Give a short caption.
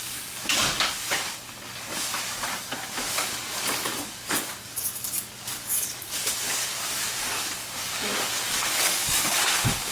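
A door opening and closing and plastic shopping bags rustling as they are carried in and set down, with several sharp knocks.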